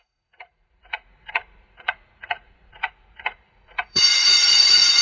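Wall clock ticking, about two ticks a second, growing louder. About four seconds in, a loud steady ringing sound cuts in suddenly.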